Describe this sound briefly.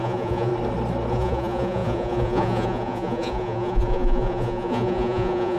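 Drill press running with its bit cutting into a metal pin held in a vise.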